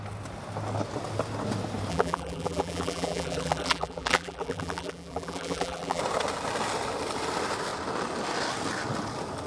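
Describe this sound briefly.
Skateboard wheels rolling over concrete.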